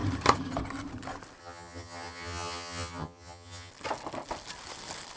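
Objects being handled and rummaged through: crinkling and rustling, with a sharp click about half a second in and a few lighter knocks and clicks later.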